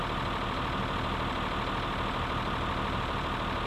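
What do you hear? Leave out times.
Diesel farm machine engine idling steadily and evenly, with no revving.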